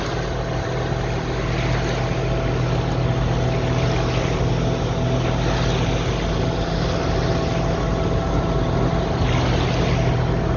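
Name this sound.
boat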